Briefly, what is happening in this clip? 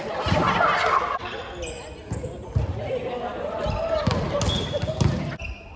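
Volleyball being struck and thudding on a hard sports-hall floor at intervals during a rally, with players' voices calling out. The hall makes both echo.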